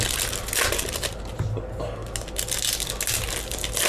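Foil wrapper of a 2016 Panini Donruss soccer card pack crinkling and tearing as it is pulled open by hand, with a sharper crackle about a second in.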